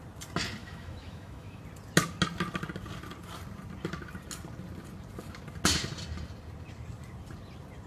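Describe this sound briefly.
A hard plastic dog ball knocked and bounced along paving by a Staffordshire bull terrier.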